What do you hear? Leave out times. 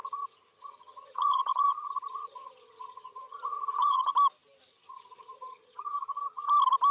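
Zebra dove singing.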